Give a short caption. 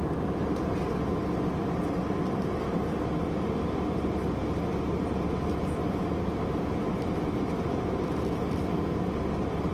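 Steady cabin noise inside an Airbus A320 in flight: the low, even roar of the jet engines and the air rushing past the fuselage, with a faint steady hum above it.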